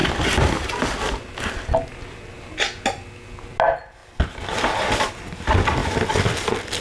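Cardboard shoebox being opened by hand: scattered knocks and scrapes of the lid, the loudest a sharp knock about three and a half seconds in, then rustling of the plastic bag wrapping the shoes inside.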